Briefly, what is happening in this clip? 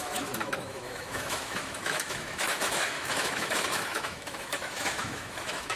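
Stiga Play Off table hockey game in play: rapid, irregular clicking and rattling of the players' rods and plastic figures, with sharper knocks as the figures strike the puck, under a background murmur of voices.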